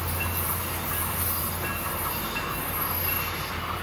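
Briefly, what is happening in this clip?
Tri-Rail diesel commuter train passing close by.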